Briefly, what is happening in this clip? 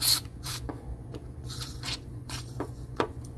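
Aerosol penetrating lubricant sprayed in several short hissing bursts onto a fuel-line fitting, with a few light clicks and taps between the bursts.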